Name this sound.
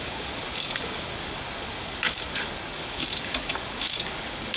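ratchet wrench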